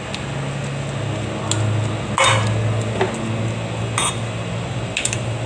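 A metal spoon stirring thick pickle in a stainless-steel pot, with a few clinks as it knocks the pot. The loudest clink comes about two seconds in, with lighter ones scattered after it, over a faint steady low hum.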